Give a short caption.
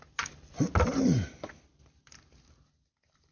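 Crackling and scraping of a small plastic nursery pot being squeezed and potting soil being worked loose from a seedling's roots by hand.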